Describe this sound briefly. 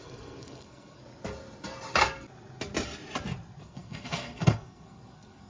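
Kitchen cookware knocking and clinking.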